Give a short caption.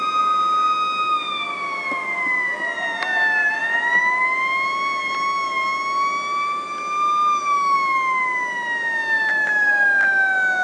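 Fire truck siren wailing.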